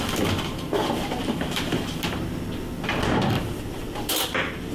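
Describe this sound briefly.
Kitchen clatter: irregular knocks and clinks of a knife and spoon against a stainless steel mixing bowl and the countertop, with eggs cracked on the bowl's rim.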